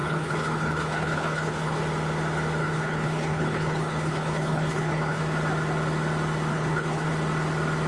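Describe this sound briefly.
Sightseeing boat's engine running steadily at cruising speed, a constant drone with a strong even hum.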